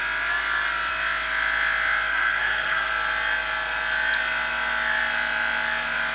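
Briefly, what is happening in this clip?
Small DC electric motor turning a homemade MDF rotating TV stand, running with a steady whine. A few soft knocks come through as the stand moves.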